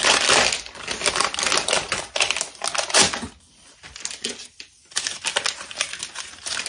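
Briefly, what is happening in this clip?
Paper advent gift bag crinkling and rustling as it is pulled open and the contents are taken out.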